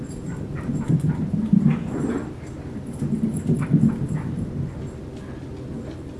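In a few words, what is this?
dog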